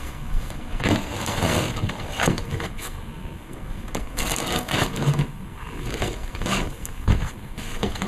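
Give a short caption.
A cardboard box being opened by hand: a knife slitting packing tape and the flaps rustling and folding back, with scattered knocks.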